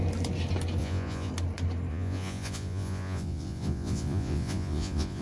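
Wood and brush fire crackling under a stone griddle: irregular sharp pops and snaps from burning twigs and green brush. A steady low hum runs beneath it and stops about three and a half seconds in.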